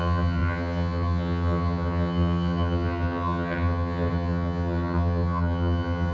Sanchong, New Taipei city - Taipei Bridge MRT stations